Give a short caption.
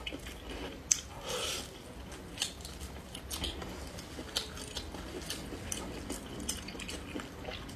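Close-up eating sounds: chopsticks clicking against a bowl and wet biting and chewing of a large sauce-covered piece of meat.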